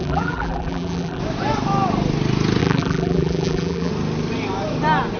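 A motor vehicle's engine passing close by, growing louder to a peak about halfway through and then fading, with snatches of voices over it.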